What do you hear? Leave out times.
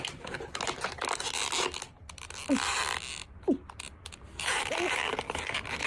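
Thin plastic water bottle crinkling and crackling in repeated bursts as it is squeezed and drunk from, with a few short gulps in between.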